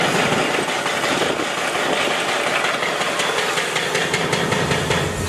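A 4000 kg hydraulic breaker hammer on an excavator pounding steel in a rapid, steady stream of blows that starts abruptly, with the machine's diesel engine running beneath it.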